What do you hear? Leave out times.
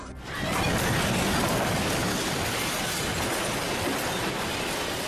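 Earthquake shaking a restaurant: a loud, continuous rumbling rattle of the building.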